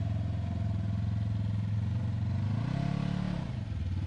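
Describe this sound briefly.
Side-by-side UTV engine revving up and down again and again as it works over a log.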